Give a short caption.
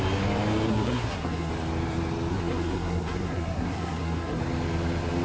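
BMW R1250 RT's boxer-twin engine pulling uphill.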